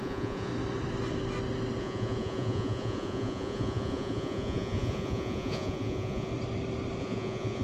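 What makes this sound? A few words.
road paver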